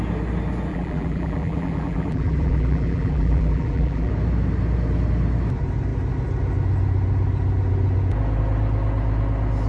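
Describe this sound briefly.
Small ferry's engine running with a steady low rumble, heard from its open deck, in several short clips joined by abrupt cuts.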